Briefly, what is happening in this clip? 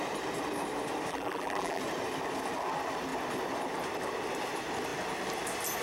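Indian Railways passenger coaches rolling past close by.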